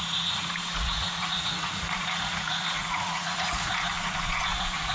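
Battery-powered toy train engine running around a plastic track, its small geared motor whirring steadily with a high whine and faint clicking of the wheels on the track.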